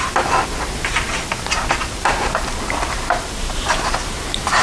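Light scattered clicks and taps of a metal ruler and marker pen handled against a metal gear-door hinge part while a center line is measured and drawn, with a brief scrape near the end.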